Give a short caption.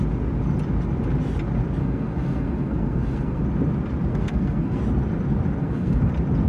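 A slowly moving vehicle heard from inside its cabin: steady engine and road noise.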